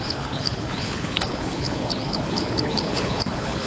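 Outdoor ambience with a high chirping call repeated rapidly, about five or six chirps a second, thinning to scattered chirps after about a second. The sound drops out suddenly for an instant about three and a half seconds in.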